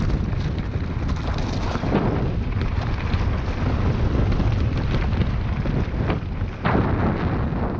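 Heavy wind buffeting on an action camera's microphone as a bicycle rolls over a stony ridge trail, with knocks and rattles from the bike hitting rocks, the clearest about two seconds in and near seven seconds in.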